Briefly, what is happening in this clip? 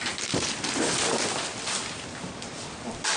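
Wrapping paper rustling and crinkling in bursts.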